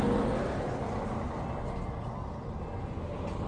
Bernau, Bernau bei Berlin, Germany - Bernau Hauptbahnhof: 6.00pm bells and station announcements
6.00pm bells and station atmosphere while waiting for a train. Cold January.